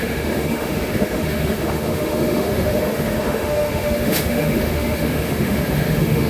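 An LNER InterCity 225's Mark 4 coaches passing at speed: a steady rush and rumble of wheels on rail, with one brief sharp click about four seconds in.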